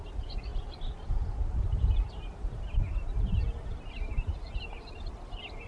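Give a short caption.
Several small birds calling and singing, with many short high notes scattered throughout.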